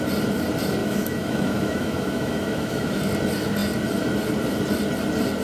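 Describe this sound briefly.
Fine honing stone rubbed back and forth across the filed end gap of a moly piston ring to deburr it, a faint scratching in bouts of quick short strokes. A shop heater whirs steadily underneath.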